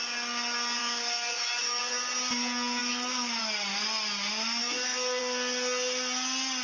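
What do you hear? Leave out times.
Electric palm sander running against the painted gas tank with a steady pitched motor hum.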